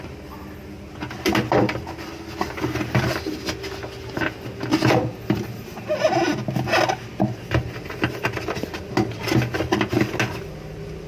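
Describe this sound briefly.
Plastic pulsator of a Daewoo 7 kg top-loading washing machine being gripped and worked by hand to pull it off its shaft.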